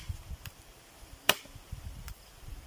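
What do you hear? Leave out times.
Machete chopping a rotting, rain-soaked branch.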